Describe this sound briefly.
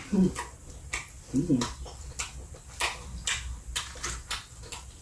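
Close-up mouth sounds of a person chewing a mouthful of boiled shrimp.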